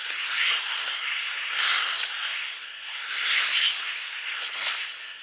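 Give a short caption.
Dense bracken ferns and brush swishing against legs and clothing while walking through them, in repeated swells with each stride.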